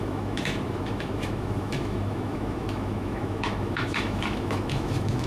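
Paper pattern pieces being handled and lifted on a paper-covered table: scattered light crackles and clicks, a cluster of sharper ones about three and a half seconds in, and a short rustle near the end.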